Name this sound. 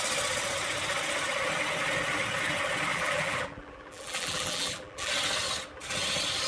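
wood lathe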